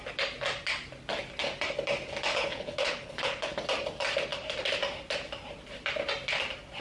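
Metal bombilla scraping and tapping inside a dried mate gourd, quick irregular scrapes and clicks several a second, loosening leftover gourd flesh softened by a hot-water soak, the first step in preparing a new gourd.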